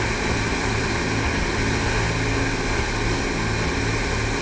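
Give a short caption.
Jet boat's three Cummins marine diesels, each driving a Hamilton jet pump, running steadily under way, heard on board with wind buffeting the microphone.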